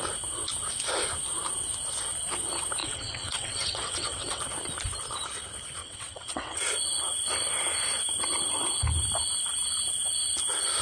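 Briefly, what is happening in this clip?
Insects chirring steadily as two unbroken high tones.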